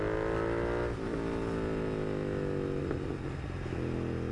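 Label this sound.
motorcycle engine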